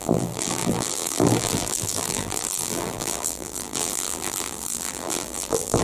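Newspaper crinkling and rustling in irregular crackles and scrapes as hands are rubbed with it to wipe off sticky fish slime.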